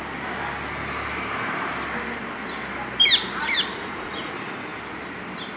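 Rose-ringed parakeet giving two loud, short, shrill calls in quick succession about three seconds in, with fainter short high chirps scattered before and after.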